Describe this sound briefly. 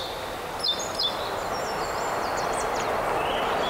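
Outdoor ambience.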